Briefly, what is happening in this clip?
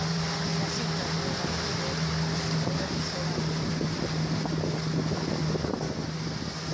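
Small motorboat's engine running at a steady cruise, a constant hum under the rush of wind on the microphone and water along the hull.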